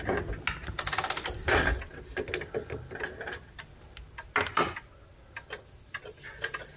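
Wall-hung pendulum clock's movement being worked by hand at the dial: small mechanical clicks with a quick run of ratcheting about half a second in, then two sharper clacks about four seconds in, as the clock is tried to see whether it will run.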